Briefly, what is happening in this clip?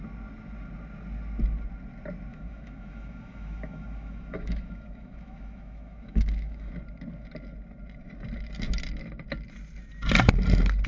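Steady rush of airflow over a hang glider-mounted camera's microphone during a low glide, with a few light clicks.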